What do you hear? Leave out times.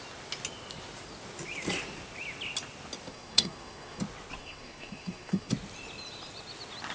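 Scattered sharp knocks and clinks from an iron campfire pot-hanger rod being worked into the ground, a few single strikes spread apart.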